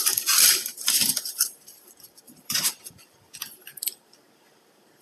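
Thin aluminum sheet cut from a soda can crinkling and rustling as it is handled for the first second and a half. A plastic clipboard is then laid on it, with a light knock near the middle and a few small clicks just after.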